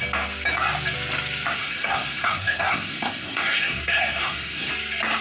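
A metal slotted spoon stirring and scraping chopped onions, curry leaves and ginger frying in oil in an aluminium pot: a steady sizzle with repeated scraping strokes against the pot.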